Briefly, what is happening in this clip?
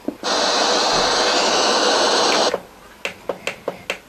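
Soundmaster Highline TR65 clock radio hissing with FM static on an empty frequency at the bottom of the band.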